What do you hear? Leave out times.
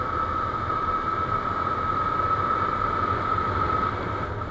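Yamaha FZ-S V2.0 motorcycle heard while riding at around 60 km/h: its single-cylinder engine running under steady throttle, with wind and road noise and a steady high whine over a low rumble.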